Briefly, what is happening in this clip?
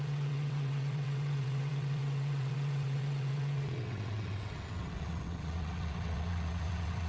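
International Harvester 1420 combine's straight-piped diesel engine with an aftermarket turbo, running shortly after a cold start.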